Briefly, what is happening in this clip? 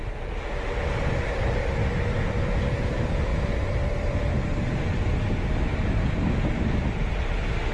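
Wind rushing over the microphone of a handlebar-mounted camera on a moving mountain bike, over a steady low rumble of the tyres rolling on the road.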